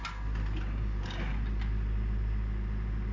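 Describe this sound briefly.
Hydraulic rock breaker on a backhoe loader hammering limestone.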